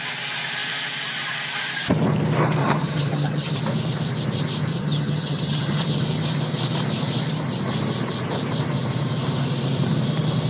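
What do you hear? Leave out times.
Workshop power-tool sounds in several short edited clips.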